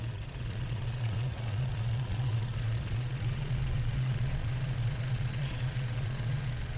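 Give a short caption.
BMW 335i's N55 turbocharged straight-six idling roughly, a steady low engine drone with an uneven, fluctuating beat. The rough idle came on together with an intermittent air mass system plausibility fault.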